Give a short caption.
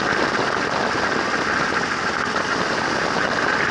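Steady rushing wind and road noise on a handlebar-mounted camera riding a trike at speed, with a few light clicks scattered through it. The trike's engine is not picked out.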